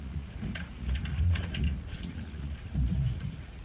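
Wind buffeting the microphone on an open boat at sea: uneven low rumbles, the strongest about one and a half seconds in, with a few faint clicks around the middle.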